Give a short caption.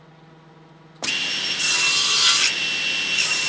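A SawStop table saw running and cutting a rebate along the edge of boards. There are three stretches of saw noise, each starting and stopping abruptly, with short quiet gaps of low hum between them.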